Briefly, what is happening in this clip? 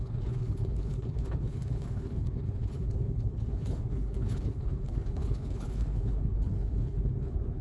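Car cabin noise while driving on a wet road: a steady low rumble of engine and tyres with a constant hum and a rushing hiss from the tyres on wet pavement.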